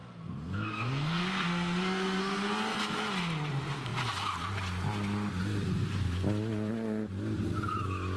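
Fiat Cinquecento rally car driven hard, its engine revving up and dropping back several times through gear changes and corners. Its tyres squeal as it slides through the turns: once about half a second in, and again near the end.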